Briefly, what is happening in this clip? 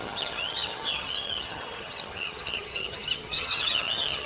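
Flock of small seed-eating birds feeding on the ground, giving many short, high chirps that overlap one another in a continuous chatter.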